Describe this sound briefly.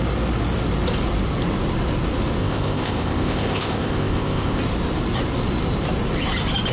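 Wood-Mizer LT35 sawmill's engine running steadily.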